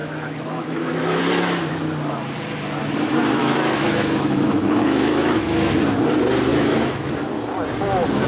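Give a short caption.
1995 Roush Ford Mustang GTS-1 Trans-Am race car's 750 hp V8 revving and running on and off the throttle, its pitch repeatedly rising and falling.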